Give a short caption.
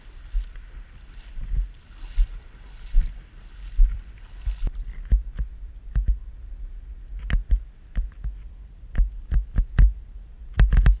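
Shallow sea water sloshing and splashing in irregular bursts, with wind rumbling on the microphone.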